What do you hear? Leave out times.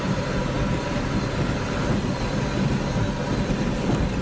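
Steady engine and road noise heard from inside a vehicle travelling at highway speed.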